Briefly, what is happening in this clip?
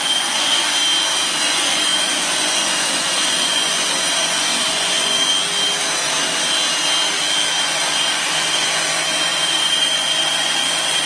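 GEA Westfalia DA 100-06-117 nozzle separator running at speed: a loud, steady high whine over even, dense mechanical noise that does not change.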